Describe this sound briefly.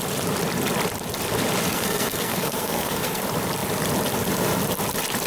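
Hot spring water flowing and bubbling.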